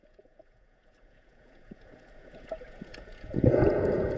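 Water sloshing and gurgling around an underwater camera, with faint scattered clicks that grow louder, then a louder rushing surge of water about three and a half seconds in that lasts under a second.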